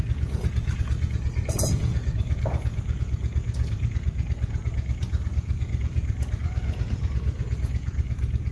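An engine running steadily with a low, rapid chugging pulse, with one sharp click about one and a half seconds in.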